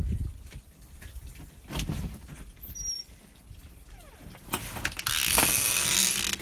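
Glass storm door being opened: a rubbing, rattling rush of the door moving, then two drawn-out creaks from the hinges or closer, the first sliding down in pitch and held, the second lower.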